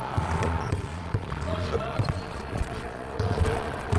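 A basketball being dribbled on a hardwood gym floor: a handful of sharp, irregularly spaced bounces, two of them in quick succession about two seconds in, as a player sets up a step-back jump shot.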